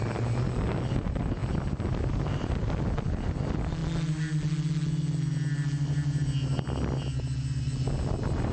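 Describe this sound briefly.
A quadcopter's electric motors and propellers buzzing in flight, heard up close from its onboard camera. The pitch steps up and down as the motors change speed, with several spells of rushing noise.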